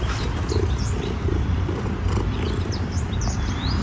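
Domestic cat purring, a steady low rumble.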